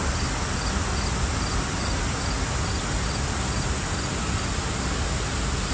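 Outdoor ambience: an insect chirping in short high pulses about twice a second over a steady hiss.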